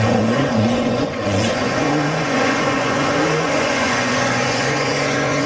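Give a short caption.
Four-wheel-drive's engine running and revving off-road, its pitch rising and falling.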